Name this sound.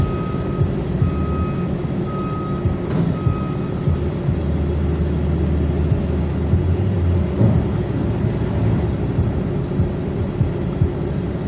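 backup alarm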